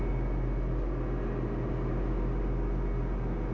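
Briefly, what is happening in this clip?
Steady low machinery hum of a ship's engine room with several constant tones, heard from inside the scavenge air receiver of the stopped main engine.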